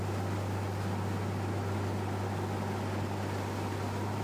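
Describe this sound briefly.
Boat's engine running under way.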